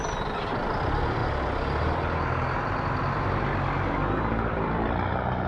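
Motorcycle engine running while riding, with a steady rush of wind over the microphone; the engine pitch shifts up and down near the end.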